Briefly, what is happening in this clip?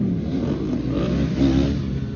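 Motorcycle engines revving among a crowd of bikes.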